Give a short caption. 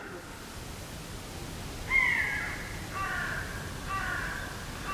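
A bird calling: one loud falling call.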